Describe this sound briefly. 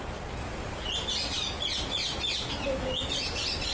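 A bird chirping in the background.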